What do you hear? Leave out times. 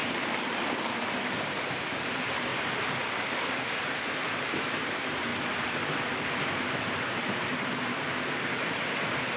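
Several electric model trains running together on the layout's track, a steady whirring and rolling noise of motors and wheels on the rails.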